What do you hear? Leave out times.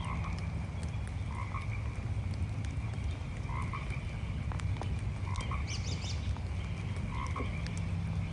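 A chorus of frogs croaking.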